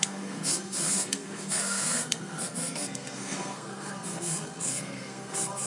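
Airbrush spraying paint in short bursts of hiss, about two or three a second, with a couple of longer sprays about one and a half seconds in, as the trigger is pumped.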